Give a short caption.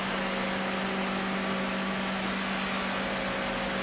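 A steady machine hum.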